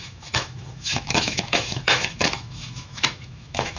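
Tarot cards being handled and shuffled on a table, giving about ten irregular sharp snaps and flicks of card against card.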